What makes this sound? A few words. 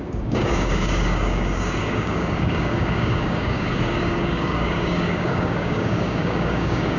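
aircraft engine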